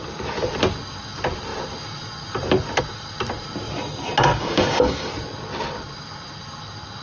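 Irregular light clicks and taps from a metal tava with a naan cooking on it over a gas hob, the loudest a pair about four and a half and five seconds in.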